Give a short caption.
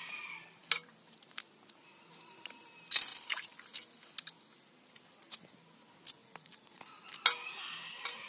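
A knife scraping and cutting small river fish by hand, a scatter of sharp scratchy clicks.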